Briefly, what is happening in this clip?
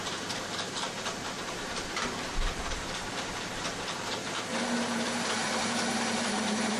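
Metal lathe running and cutting into the face of a 1957 GMC water pump impeller held in its chuck, taking more material off to set the impeller's height: a steady hiss with scattered small ticks.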